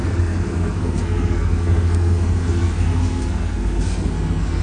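Boat engines running steadily under way: a low, even drone heard from inside the Hewescraft 290 Adventurer's enclosed cabin.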